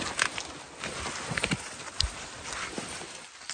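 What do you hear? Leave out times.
Pushing on foot through dense spruce undergrowth and deadfall: branches brushing and scraping against clothing and gear, with frequent sharp snaps and cracks of dry twigs and footsteps on brush.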